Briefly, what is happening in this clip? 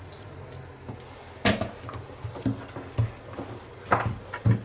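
A hand handling bananas in a clear plastic bowl.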